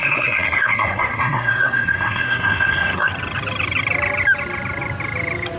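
Ruddy-breasted crake calls: a fast trill of repeated notes falling in pitch, then a long run of rapid repeated notes that stops just before the end, with three sharp, louder single notes spaced about a second and a half apart.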